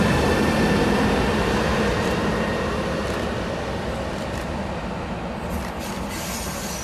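A Siemens Vectron-family electric locomotive running light past and away. Its high electric whine and low hum ride over wheel-on-rail rumble, fading steadily as it recedes.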